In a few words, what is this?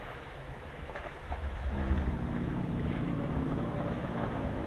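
elephant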